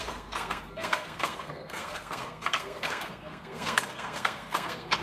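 Foot-operated weaving looms clacking as they work: irregular sharp knocks of the shuttle and beater, about two a second.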